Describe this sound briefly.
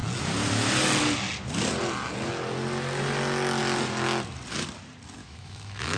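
Monster truck engines revving hard in repeated surges, pitch climbing and falling.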